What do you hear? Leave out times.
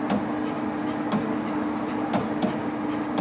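HP 7550A pen plotter drawing: its drive motors whir as the pen carriage and paper shuttle back and forth.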